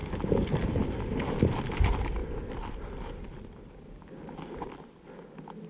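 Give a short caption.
Movement over loose brick rubble and crushed plaster: scuffing steps and knees on debris, with the ghillie suit rustling.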